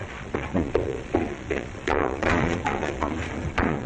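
Footsteps on a hard floor, a string of sharp knocks about three a second, over the steady low hum of an old film soundtrack.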